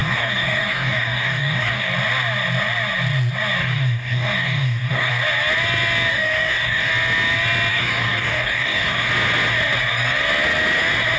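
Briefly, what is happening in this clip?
Autocross race car engine running hard at high revs, heard from the bonnet.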